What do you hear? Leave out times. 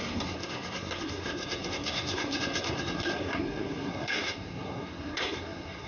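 Metal spatula scraping and smoothing rolled ice cream mix across a frozen stainless-steel cold plate, with quick rasping strokes.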